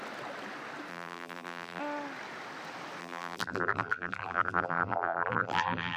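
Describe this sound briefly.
Stream water rushing steadily over rock.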